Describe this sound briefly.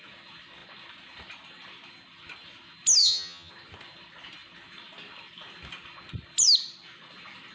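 Caged female white-eye (pleci) calling.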